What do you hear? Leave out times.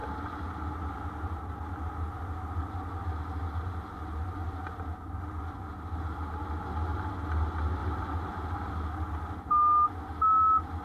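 Wind rushing over the microphone of a hang glider in flight, with a steady low buffeting rumble.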